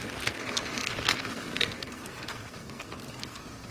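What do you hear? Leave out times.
Battery-powered Lego train running on its track: a steady motor whir with irregular clicks and clatter from the wheels on the plastic rails.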